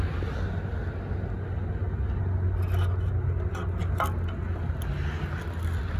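Steady low rumble of wind on the microphone, with a brief scrape near the start and a single sharp click about four seconds in as a burning fire starter is pushed into an aluminium beer-can stove.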